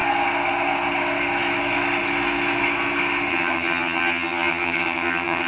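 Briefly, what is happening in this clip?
Large stadium crowd cheering and applauding in an ovation, a loud, steady, dense wall of noise.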